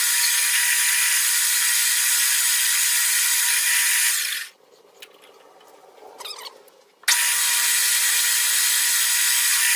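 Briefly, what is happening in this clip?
Metal lathe spindle running while the tool takes a turning cut on a metal bar: a steady high hiss with a thin whine.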